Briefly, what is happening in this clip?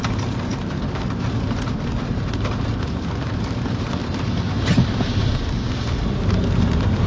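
Car running, heard from inside the cabin: a quiet low hum while stopped.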